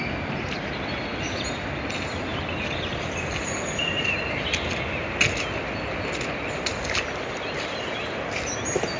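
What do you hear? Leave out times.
Steady rush of the River Goyt flowing far below.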